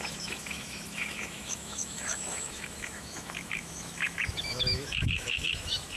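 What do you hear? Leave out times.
Pond-side nature ambience: a steady high-pitched insect trill.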